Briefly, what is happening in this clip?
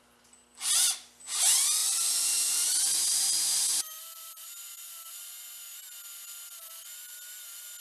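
Electric hand drill drilling a radial hole in an aluminium workpiece through a hardened steel drill bushing.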